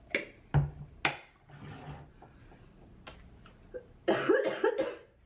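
A woman coughing: a few sharp single coughs about half a second in, then a louder run of coughs near the end.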